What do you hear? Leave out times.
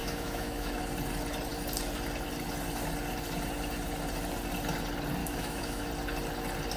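General Electric Spacemaker portable top-load washer filling its tub with water from the bottom up: a steady rush of running water with a constant low hum under it.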